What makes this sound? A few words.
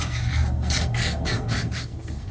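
craft stick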